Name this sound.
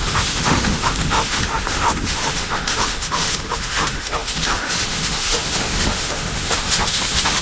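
dog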